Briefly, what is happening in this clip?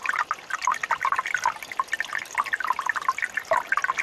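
Shallow mountain stream trickling and gurgling between granite rocks and pools: a continuous, even run of many small drips and splashes.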